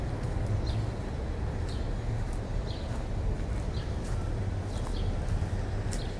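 Small birds chirping in short, high notes, one every half second or so and sometimes in quick pairs, over a steady low city hum.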